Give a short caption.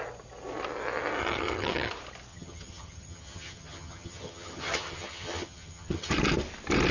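Handling noise: rustling and scattered clicks.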